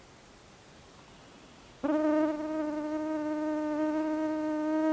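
A flying insect buzzing close to the microphone, starting abruptly about one and a half seconds in and holding a steady pitch.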